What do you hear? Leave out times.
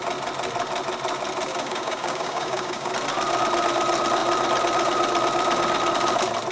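Bernina B215 sewing machine running steadily, its needle sewing a straight stitch through cushion-cover fabric. It gets louder.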